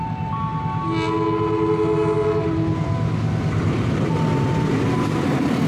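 Diesel-hauled passenger train sounding its horn as it approaches, a held multi-tone blast lasting a couple of seconds. Then its engine and the wheels on the rails grow louder as the locomotive runs past close by.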